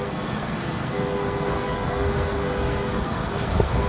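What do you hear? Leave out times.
A two-note train horn sounded in repeated long blasts.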